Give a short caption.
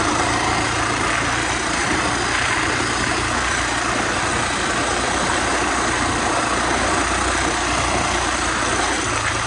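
Honda XR250R's single-cylinder four-stroke engine running steadily while the dirt bike is ridden along a forest track.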